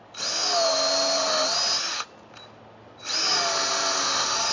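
Cordless drill boring holes into an oak log to take shiitake spawn, run twice for about two seconds each with a short pause between. Its whine dips slightly in pitch partway through each run.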